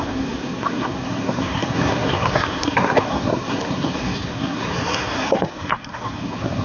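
Water splashing and lapping around a small inflatable boat while a hooked carp thrashes in the weeds ahead. About five and a half seconds in there are three sharp knocks.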